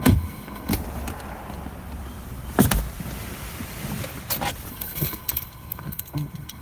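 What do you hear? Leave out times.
Knocks, clicks and rustling of people moving about inside a car cabin and climbing between the seats.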